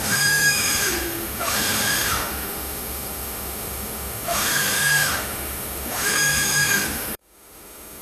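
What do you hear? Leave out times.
Deckel Maho DMU 60T CNC machining center traversing its axes.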